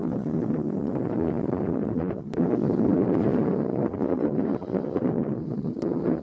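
Wind buffeting the microphone: a steady low rumble that drops away briefly just before two and a half seconds in.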